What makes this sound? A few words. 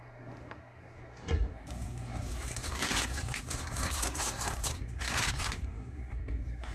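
plastic tarp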